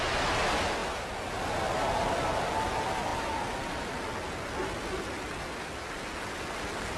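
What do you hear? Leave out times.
Falcon 9 rocket's first-stage Merlin engines at liftoff.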